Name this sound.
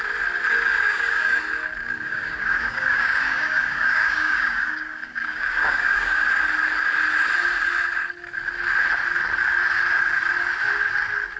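skis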